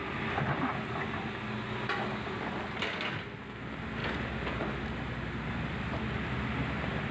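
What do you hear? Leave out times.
Hyundai hydraulic excavator's diesel engine running steadily under a constant noisy hiss.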